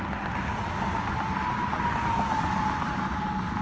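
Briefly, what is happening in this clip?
Coal hopper cars of a freight train rolling past with a steady rumble of wheels on rail.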